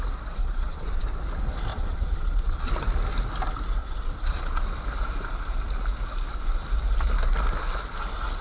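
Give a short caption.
River water rushing and splashing around a kayak as it paddles down a shallow, fast stretch, with paddle strokes in the water and a steady low rumble on the camera microphone.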